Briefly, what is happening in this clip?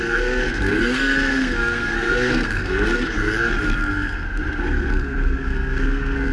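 Snowmobile engine revving up and down repeatedly while ploughing through deep snow, with a steady high whine over it and a heavy low rumble underneath.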